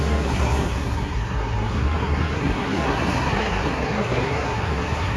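Steady road traffic noise from cars passing on a busy multi-lane road, a continuous low rumble with no sudden sounds.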